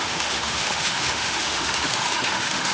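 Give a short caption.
Water running steadily at a swimming pool, a constant trickling rush.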